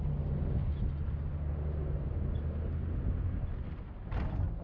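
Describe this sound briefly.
Off-road 4x4 vehicle's engine running at low speed on a trail.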